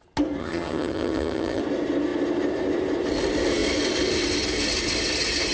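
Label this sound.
bandsaw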